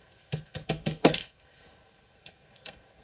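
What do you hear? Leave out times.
Light metallic clicks and taps of steel tweezers and small lock parts while a pin-tumbler lock cylinder is taken apart.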